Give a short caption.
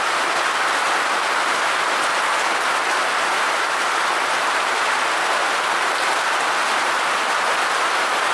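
Steady rain falling on wet ground, an even, unbroken hiss that neither builds nor eases.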